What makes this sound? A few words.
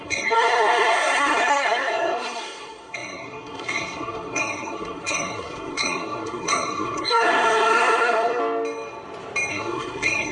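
freight train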